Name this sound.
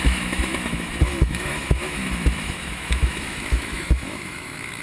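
dirt bike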